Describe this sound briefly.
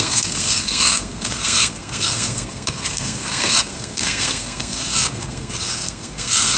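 Silicone spatula scraping and pressing softened butter and sugar against the sides of a glass mixing bowl, creaming them in a long run of irregular strokes. A few louder taps stand out.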